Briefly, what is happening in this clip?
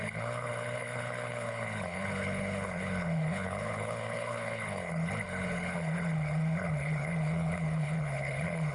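Yamaha YZ250F dirt bike's four-stroke single-cylinder engine under way, its pitch rising and falling over and over as the throttle is opened and closed along the trail.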